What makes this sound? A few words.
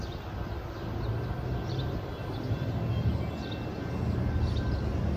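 engine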